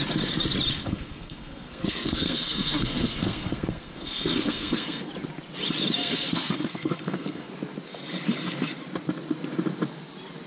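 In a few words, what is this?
fishing reel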